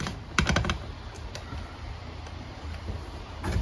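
A quick cluster of light clicks about half a second in and two fainter clicks around a second and a half, then quiet room tone.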